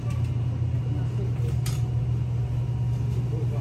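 Steady low mechanical hum running without change, with a couple of faint clicks.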